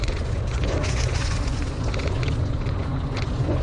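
Mountain bike rolling along a dirt trail covered in dry leaves: tyres crunching over leaves and twigs and the bike rattling in quick clicks, over a steady low rumble of wind and motion on the bike-mounted camera's microphone.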